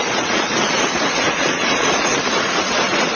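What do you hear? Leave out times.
Vertical band saw ripping lengthwise through an old, weathered wooden beam: a steady, unbroken cutting noise of the blade in the wood, with a crackle from the teeth.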